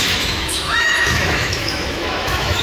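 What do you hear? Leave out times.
Indistinct voices echoing in a gymnasium.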